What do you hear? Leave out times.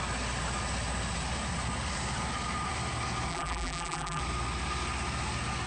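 Loram rail grinder working as it passes.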